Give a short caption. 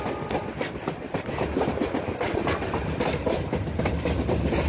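Metre-gauge passenger train running, heard from inside the coach.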